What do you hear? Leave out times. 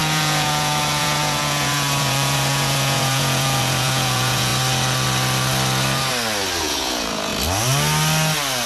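Stihl two-stroke chainsaw cutting into jackfruit-root wood.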